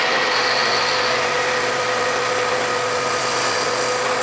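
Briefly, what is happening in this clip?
Milling machine running an end mill that spot-faces pockets into a cast aluminium base: a steady machine hum with a constant tone under the noise of the cutter in the metal.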